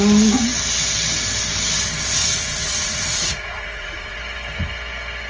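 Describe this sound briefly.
Iwata HP-BCS Eclipse airbrush spraying paint with a steady air hiss.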